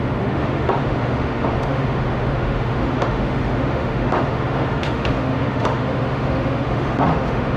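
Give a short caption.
Scattered light clicks and clinks of hand work on intake hoses, clamps and fittings in a car's engine bay, over a steady low hum.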